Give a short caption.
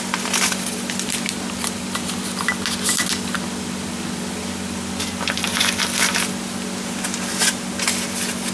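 Packaged tea bags rustling and clicking as they are handled and set upright in a ceramic dish: many small sharp ticks throughout, with a couple of longer crinkles, over a steady low hum.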